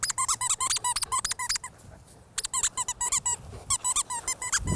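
Rubber squeaky dog toy squeezed rapidly by hand, giving quick runs of short, high squeaks with a brief pause about two seconds in.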